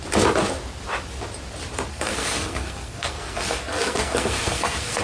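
Cardboard parcel box rustling and scraping on carpet as a cat pushes its head against it and shifts it, in short irregular bursts, the loudest about half a second in.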